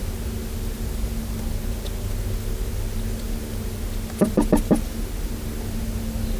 The Ducks, Reading, UK - Ducks and Humans interacting
Honey has become extremely broody and we have had to pop some fake eggs into the duck house to encourage her to lay in there rather than in her secret nests all over the garden from which it is much harder to retrieve the actual, edible eggs. So there are fake eggs in the duck house, and then she and Pretzel usually lay 2 in there overnight. Come morning, Honey can be found clucking over the "clutch" very protectively, so I decided to record her inside the duck house. I have left in the bit of handling noise as when I approached to put my recorder gently in the corner, she made an amazing warning noise - very huffy and puffy - which I have never heard before. If I cut out the handling noise, the intrusion on her space and subsequent protective warning sound would be lost, and I think they are brilliant little sonic insights into duck behaviour.
13 August 2016